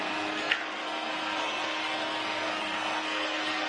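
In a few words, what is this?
router table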